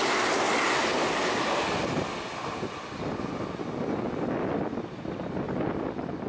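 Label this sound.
train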